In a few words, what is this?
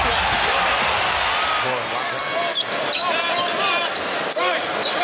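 basketball game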